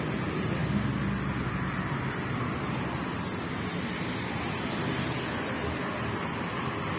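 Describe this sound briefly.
City street traffic: cars driving past on the road with a steady rush of engine and tyre noise.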